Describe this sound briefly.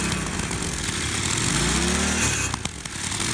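Small single-cylinder gas engine running.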